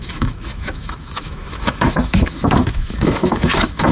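Paper rustling and crinkling as old printed brochures are handled. Quiet for the first two seconds, then a quick run of crisp crackles.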